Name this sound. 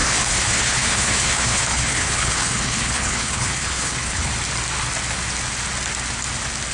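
rain noise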